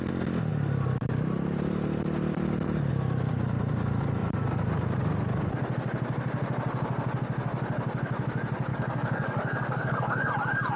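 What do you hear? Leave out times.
Wolf Rugby 150cc scooter engine running as it rides off, its engine speed rising and falling several times with the throttle.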